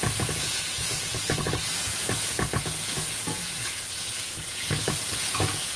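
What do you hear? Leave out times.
Sliced pork, ginger and garlic sizzling in hot oil in a nonstick frying pan as they are sautéed, with a nylon spatula scraping and tapping against the pan at irregular intervals while stirring.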